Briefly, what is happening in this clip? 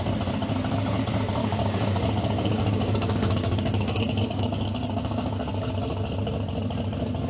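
A car engine running steadily at idle, a low hum that holds throughout.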